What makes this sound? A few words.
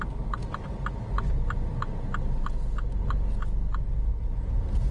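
car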